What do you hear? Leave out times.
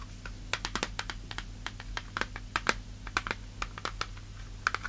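Close-miked fingers tapping and scratching on an object, an irregular run of sharp clicks that sometimes come in quick clusters, over a steady low hum.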